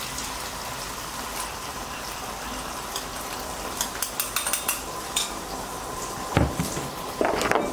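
Braising sauce poured into a hot non-stick pan of browned chicken and bitter gourd, sizzling steadily. A quick run of light clicks comes about halfway, and a couple of louder knocks come near the end.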